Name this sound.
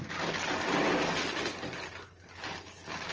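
cereal box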